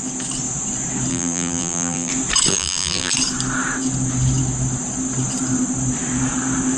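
A brief clattering rattle of about a second, a third of the way in: a small bass dropping into a mesh landing net and flopping against the boat deck. Insects drone steadily throughout.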